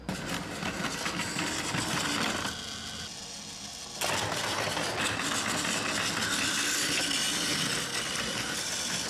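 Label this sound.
toy train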